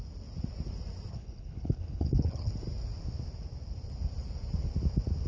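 Low, uneven rumbling noise with a couple of sharp knocks about one and a half seconds in, over insects in the grass: a steady high whine and a higher buzzing in pulses every second or two.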